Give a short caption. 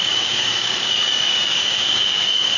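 PVC/WPC door-board extrusion production line running: a steady mechanical drone from its motors and drives, with a constant high-pitched whine over it.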